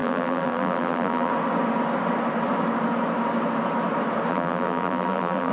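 Interior running sound of a Sapporo Municipal Subway Tozai Line 8000 series rubber-tyred train cruising between stations in the tunnel: an even rushing noise with a steady low hum and a steady higher whine.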